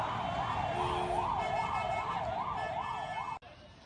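An emergency vehicle siren wailing rapidly up and down, about three sweeps a second, over the loud hubbub of a large crowd. The sound cuts off abruptly shortly before the end, leaving a fainter wavering siren.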